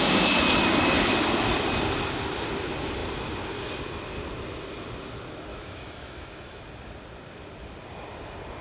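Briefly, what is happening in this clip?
Boeing 747-400 freighter with four jet engines flying low overhead on final approach, gear down.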